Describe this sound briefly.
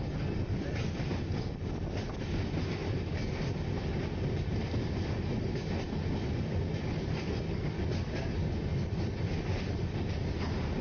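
Passenger train running, heard from aboard beside the coach: a steady rumble of wheels on the rails with a clickety-clack over the rail joints.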